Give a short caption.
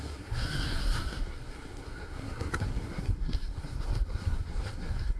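Wind rushing over a helmet-mounted microphone on a moving Suzuki SFV650 Gladius in the rain, with the bike's 645 cc V-twin engine running underneath as a steady low rumble and tyres on a wet road.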